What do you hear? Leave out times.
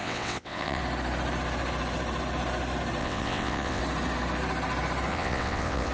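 Tractor engine running steadily while working a super seeder, a continuous deep hum.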